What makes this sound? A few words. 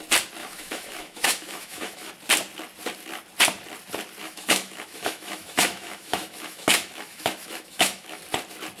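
crinkling clicks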